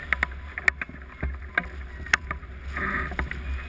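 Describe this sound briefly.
Airflow rushing over a hang glider's wing-mounted camera in flight.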